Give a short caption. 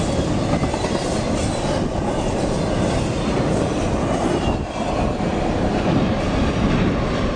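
CSX intermodal freight train rolling past at close range: a steady loud rumble and clatter of wheels over the rails, with faint high wavering squeals from the wheels.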